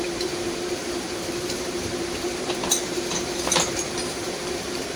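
Metal hand tools being handled: two light clinks, about three seconds in and again under a second later, over a steady background hum.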